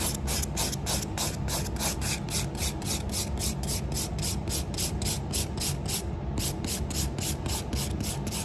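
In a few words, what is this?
nail file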